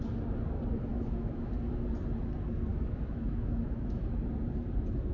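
Montreal metro Azur train, a rubber-tyred subway train, running through the station: a steady rumble with a low electric hum, joined about two seconds in by a second, higher hum.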